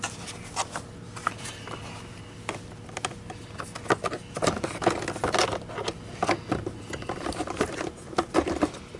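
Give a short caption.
Hard plastic vacuum-cleaner housing parts being handled and fitted together.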